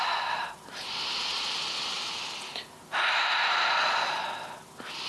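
A woman's slow, deep breathing close to a clip-on microphone while she holds a squat pose: alternating louder and quieter breaths, with the loudest starting about three seconds in.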